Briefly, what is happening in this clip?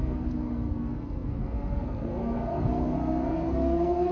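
Car engine heard from inside the cabin, revving up through the gears.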